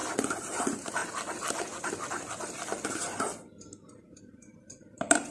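Silicone whisk stirring freshly cooked chocolate glaze in a stainless steel saucepan: rapid swishing and scraping strokes for about three and a half seconds, then the stirring stops. A short loud sound comes near the end.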